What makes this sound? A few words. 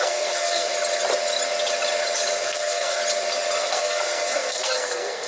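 motor hum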